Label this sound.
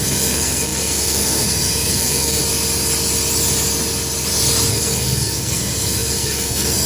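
background hiss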